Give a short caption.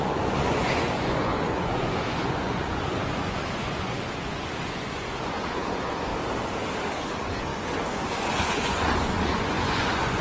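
Sea surf breaking and washing over rocks, swelling and fading as each wave comes in, with wind buffeting the microphone. One brief knock sounds late on.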